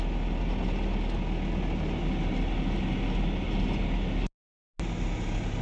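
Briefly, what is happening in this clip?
Engine of a small loaded goods carrier running steadily, heard from inside the cab with road noise.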